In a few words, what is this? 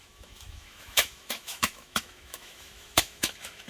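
concrete tamping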